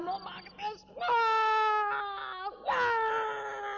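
A woman wailing and crying: a short sob, then two long drawn-out wails, each sliding slowly down in pitch.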